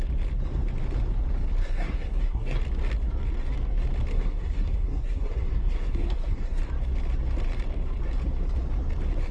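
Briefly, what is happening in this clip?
Jeep Wrangler Unlimited driving along a dirt trail: a steady low rumble with many small knocks and rattles.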